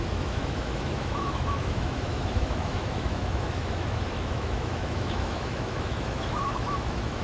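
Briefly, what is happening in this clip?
Short, soft two-note bird calls, four of them spread out, over a steady low outdoor rumble.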